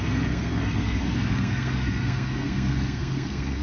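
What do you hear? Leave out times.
Class 52 'Western' diesel-hydraulic locomotive D1015 Western Champion, with its twin Maybach diesel engines, working as it pulls away from the station.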